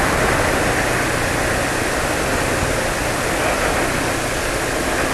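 Steady riding noise from a moving scooter: a constant rush of wind on the microphone mixed with engine and road noise, with no clear changes.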